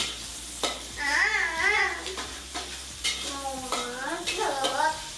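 Sliced onion, garlic and ginger sizzling in hot oil in a wok while being stir-fried, with a metal spatula scraping and clicking against the wok now and then.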